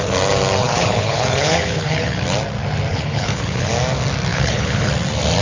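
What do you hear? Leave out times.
Several compact demolition derby cars' engines running and revving hard at once, their pitches rising and falling over one another, with scattered metal crashes and bangs as the cars hit each other.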